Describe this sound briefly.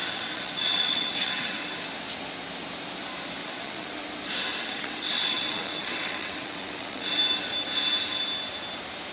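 Steady machinery hum in an industrial workshop.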